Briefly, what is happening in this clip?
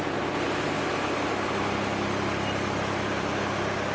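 Tractor engine running at a steady speed with a mounted pneumatic precision seeder, a constant hum under an even hiss.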